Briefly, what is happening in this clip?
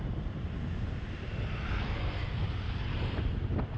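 Wind buffeting the microphone of a camera on a moving vehicle: a steady low rumble.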